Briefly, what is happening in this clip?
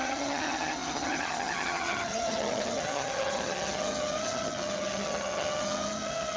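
FPV racing drone's motors and propellers whining close to the microphone, the pitch wavering up and down with the throttle, over drift cars' engines revving in repeated rising sweeps and tyres squealing.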